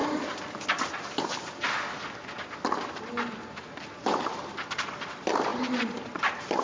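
Tennis rally on a clay court: racket strikes on the ball about every second and a half. Several shots are followed by a short grunt from the player hitting.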